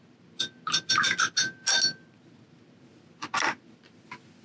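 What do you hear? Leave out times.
A quick run of small hard clinks and taps with a faint ringing, from painting gear being handled and set down on the work table.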